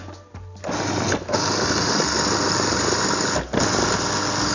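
Food processor motor pulsed while blending a pistachio and herb pesto: it starts about a second in and cuts out briefly twice between pulses.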